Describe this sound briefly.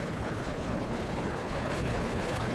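Motorboats running at speed through choppy inlet water: a steady rush of surf and spray with an engine drone beneath, and wind on the microphone.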